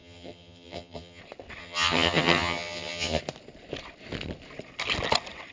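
Close rustling and crackling of ferns and undergrowth as someone pushes through on foot, with scattered twig snaps. The loudest stretch is a dense rush of brushing leaves about two seconds in, lasting a second and a half, with a shorter burst near the end.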